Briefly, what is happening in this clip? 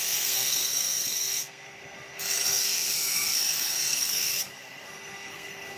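Steel sickle blade being ground on a motor-driven grinding wheel: a steady hiss of steel against the stone over the constant hum of the running wheel.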